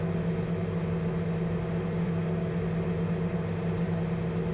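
International 615 combine running while harvesting corn, heard from inside the cab: a steady engine and machinery drone, with a higher hiss joining about four and a half seconds in.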